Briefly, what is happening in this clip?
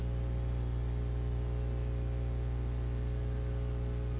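Steady electrical mains hum with hiss on the audio track, unchanging throughout.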